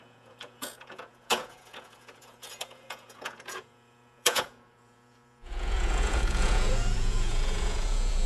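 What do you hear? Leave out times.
A steady low hum with scattered clicks and knocks.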